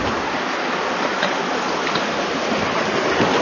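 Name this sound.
stream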